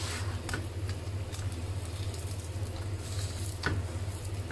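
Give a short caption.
Roti canai frying in oil in a nonstick pan: a soft sizzle over a steady low hum.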